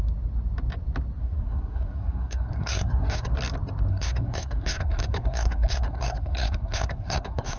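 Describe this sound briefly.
Ratcheting screwdriver clicking as a screw is driven into the cruise control switch mount: a few scattered clicks.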